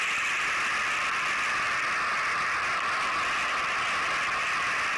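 A steady, loud hiss-like rushing noise without pitch or rhythm, strongest in the upper-middle range.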